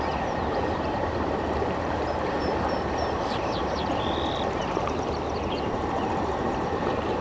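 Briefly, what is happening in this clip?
Small mountain stream running steadily.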